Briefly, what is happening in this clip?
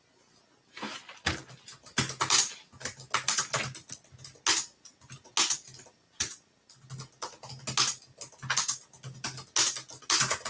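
Computer keyboard typing: two single keystrokes.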